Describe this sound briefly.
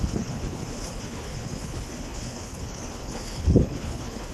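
Street ambience: wind rumbling in irregular gusts on the microphone.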